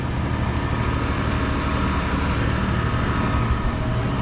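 A heavy vehicle engine running steadily with an even low throb.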